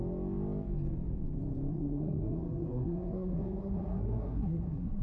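2020 Subaru WRX STI's turbocharged 2.5-litre flat-four with an aftermarket AWE exhaust, heard from inside the cabin under hard acceleration. The engine note climbs, drops at an upshift about half a second in, climbs steadily for nearly four seconds, then drops at another upshift near the end.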